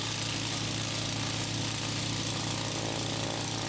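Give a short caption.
Hansa wood chipper running and chipping tree branches, blowing the chips out through its discharge chute: a steady, loud machine noise.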